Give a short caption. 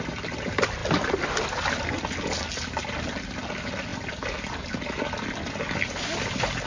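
Water running from an outdoor tap into a plastic bin, a steady trickling splash with a few brief louder noises along the way.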